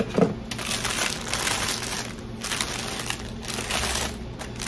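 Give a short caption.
Packaging crinkling and rustling in bursts as a flat iron's pouch and its wrapping are handled.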